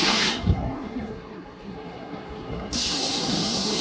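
Portable 12 V bucket pressure washer spraying water from its spray-gun lance into its plastic bucket with a steady hiss. The spray cuts off about half a second in, followed by a low thump, and comes back suddenly about three seconds in.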